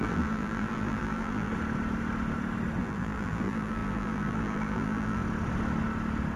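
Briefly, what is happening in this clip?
50 cc motorcycle engine running steadily under way, its pitch shifting a few times with the throttle.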